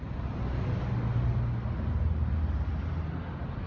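Cars driving past on the street, a low engine hum with tyre noise that swells about half a second in and eases near the end.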